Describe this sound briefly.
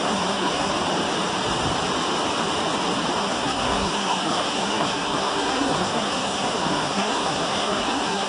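Steady rush of creek water spilling over boulders at a small waterfall.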